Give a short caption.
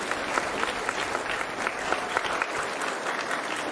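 Audience applauding, a steady round of clapping.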